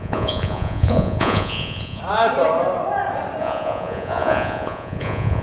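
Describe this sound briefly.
Badminton rackets striking a shuttlecock: irregular sharp pops scattered through a rally, echoing in a large sports hall, over people talking.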